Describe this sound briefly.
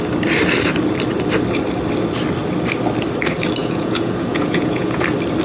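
A person chewing a mouthful of burrito close to the microphone, with small wet mouth clicks and smacks, over a faint steady hum.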